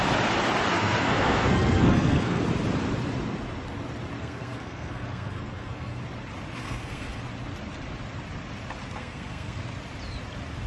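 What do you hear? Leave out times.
A plaza fountain's jets splashing, mixed with wind on the microphone as a bicycle rolls past.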